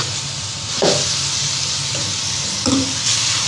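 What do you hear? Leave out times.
Aloo methi (potatoes, fenugreek leaves and tomatoes) sizzling steadily in a metal pan on a gas stove while it is stirred with a steel ladle. The ladle clinks against the pan now and then.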